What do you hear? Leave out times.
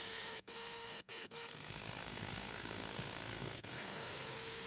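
Cicada singing.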